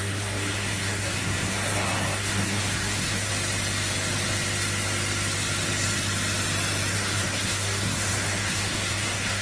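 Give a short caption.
Vibratory bowl feeders of a counting packing machine running: a steady low electric hum with small hardware parts (screws, wooden dowels, rubber sleeves) rattling and clinking along the stainless steel bowl tracks.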